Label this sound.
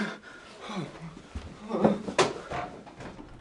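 door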